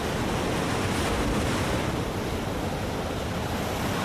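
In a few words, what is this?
ocean surf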